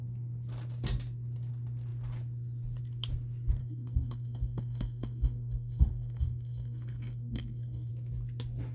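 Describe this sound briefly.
Scattered small clicks, taps and rustles of handling over a steady low hum, a few of the clicks sharper than the rest.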